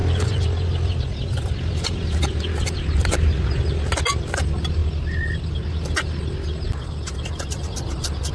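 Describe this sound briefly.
Kitchen knife slicing vegetables and chopping herbs on a thick wooden chopping block.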